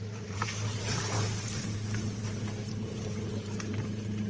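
A steady low mechanical hum, with small waves lapping against the bank and a moored plastic sit-on-top kayak; a brief rise of splashy hiss about a second in.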